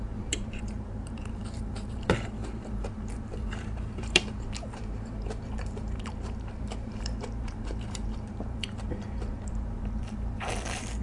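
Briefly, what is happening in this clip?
Close-miked eating sounds.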